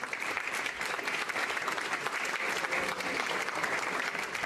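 Applause from a small group of people in a room, breaking out suddenly and keeping up steadily.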